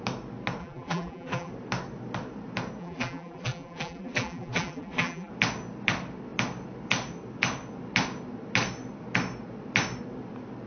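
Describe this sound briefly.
Hand hammer forging a red-hot Damascus steel blade on an anvil.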